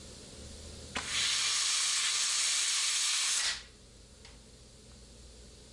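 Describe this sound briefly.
Compressed air from a blow gun hissing into the forward clutch feed of a Ford C6 transmission, applying the forward clutch piston so the clutch pack clearance can be read on a dial indicator. There are three blasts.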